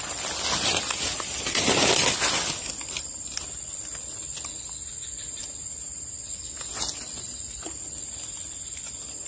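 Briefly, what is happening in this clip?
Insects chirping in a steady high continuous tone.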